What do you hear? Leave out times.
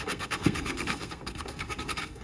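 A handheld scratcher tool scraping the coating off a lottery scratch-off ticket in quick, even back-and-forth strokes.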